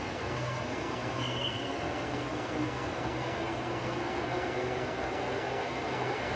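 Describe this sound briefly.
Electric commuter train of the SRT Red Line running past.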